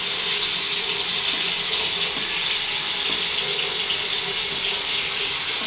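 Shower head spraying water, a steady rush of running water.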